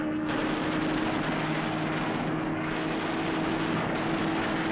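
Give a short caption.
Piston-engined fighter plane's engine droning at high power, a steady loud noise whose pitch climbs slowly throughout.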